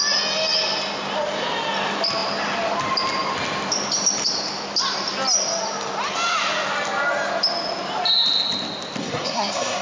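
Basketball game on a hardwood gym floor: the ball bouncing and sneakers squeaking in short high chirps, with players' and spectators' voices calling out.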